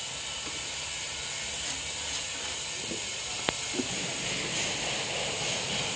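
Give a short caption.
Steady hiss and low rumble of background noise, with a few faint knocks in the latter half.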